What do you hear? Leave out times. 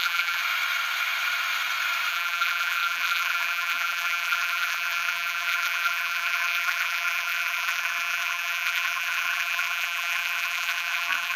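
Sound decoder in a model Class 28 Co-Bo locomotive playing its Crossley two-stroke diesel engine sound through the model's small speaker, thin and with little bass.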